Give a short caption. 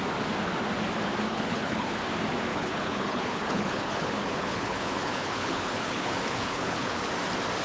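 Underground cave river rushing and cascading over rocks, a loud steady wash of water noise.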